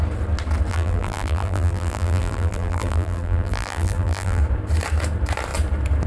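Black plastic mailer wrap crinkling and crackling in irregular bursts as it is slit with a cutter knife and handled, over a steady low hum.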